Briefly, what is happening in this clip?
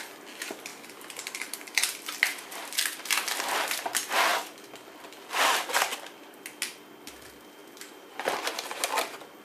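A cardboard box being opened by hand.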